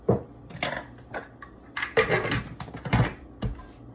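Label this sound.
blender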